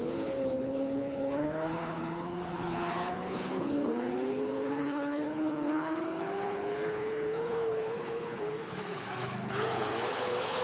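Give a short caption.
Autocross buggy engines revving hard, the pitch repeatedly climbing and dropping with throttle and gear changes as the cars slide through the dirt.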